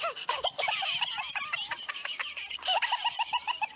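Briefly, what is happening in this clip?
Loud laughter, quick repeated 'ha-ha' sounds.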